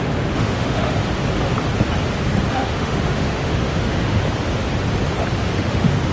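Steady rushing of a canyon creek's rapids, an even roar of water that does not let up.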